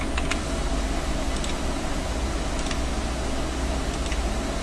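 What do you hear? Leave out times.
Computer keyboard typing: a few scattered, irregular keystrokes over a steady low electrical hum.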